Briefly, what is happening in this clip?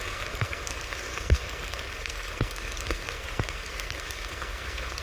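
Steady rain, with large drops landing in irregular sharp taps, a few much louder than the rest.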